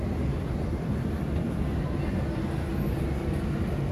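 Steady low rumble of airport terminal interior ambience, with no distinct events.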